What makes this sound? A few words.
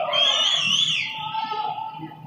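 voices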